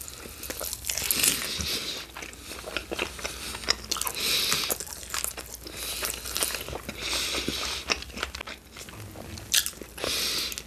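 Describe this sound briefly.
Close-miked eating of sauced chicken wings: bites, chewing and wet mouth smacks, with irregular sharp clicks and crunches.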